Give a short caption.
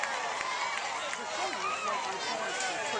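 Stadium crowd of spectators talking and shouting over one another, many voices at once with no single voice standing out.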